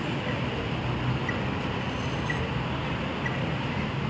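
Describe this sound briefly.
Steady outdoor road traffic noise.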